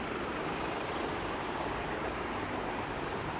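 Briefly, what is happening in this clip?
Steady road traffic on a busy city street: cars and taxis driving past close by, a continuous rush of engines and tyres on asphalt.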